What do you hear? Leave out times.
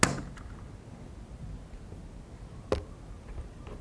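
Scattered sharp clicks, taps and light metallic clinks of hand tools and small parts being handled during an air-conditioner fan motor repair, a handful of separate strikes at irregular intervals over a steady low hum.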